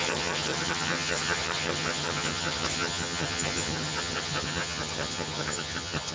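A dog panting in quick, even breaths, fading over the second half.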